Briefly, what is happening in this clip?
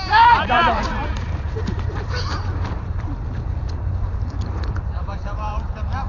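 Steady low rumble of wind and movement on a body-worn GoPro microphone, with two brief distant shouts from players and a few sharp clicks.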